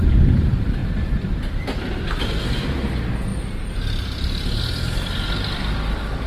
Ln., Sec., Academia Rd., Nangang Dist., Taipei City - Outside the museum
Outside the museum, Thunder, The plane flew through